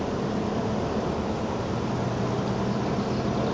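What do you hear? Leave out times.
Motor cruisers' engines running at low speed as the boats move out of a lock: a steady, even engine hum.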